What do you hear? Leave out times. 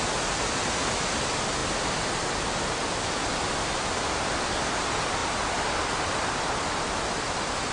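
Forest ambience.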